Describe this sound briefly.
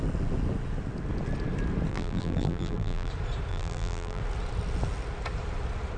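Wind rushing over an action camera's microphone while riding a road bike, with a steady low rumble of tyre and road noise.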